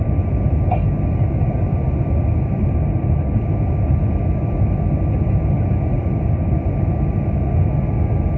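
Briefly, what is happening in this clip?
Steady roar of a Boeing 747-400's jet engines and rushing air, heard inside the cabin during the climb after takeoff.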